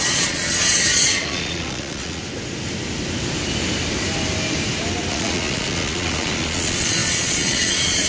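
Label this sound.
welding arc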